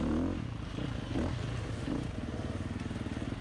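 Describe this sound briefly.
Off-road dirt bike engine running hard, its pitch rising and falling over and over as the throttle is worked, with scattered knocks and clatter.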